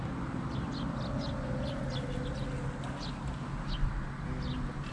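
Small birds chirping faintly, short high calls repeated irregularly a few times a second, over a steady low outdoor background noise.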